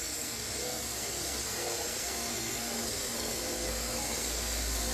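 Steady hiss of a paint spray laying a wet coat of Repaplast Color Finish onto black textured plastic trim. A low hum joins in about four seconds in.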